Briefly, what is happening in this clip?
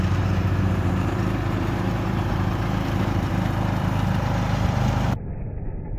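John Deere riding lawn mower running with its blades engaged, mulching thick dead grass on the lowest deck setting: a steady engine hum under the cutting noise.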